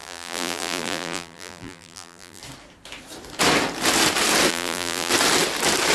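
Clear plastic garment bag crinkling and rustling as it is handled. The rustle comes in patches at first and grows louder and continuous about three seconds in.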